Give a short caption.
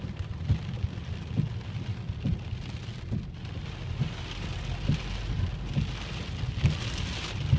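Heavy rain drumming on a car's roof and windscreen, heard from inside the car: a steady hiss of rain with frequent, irregular dull thuds of heavy drops.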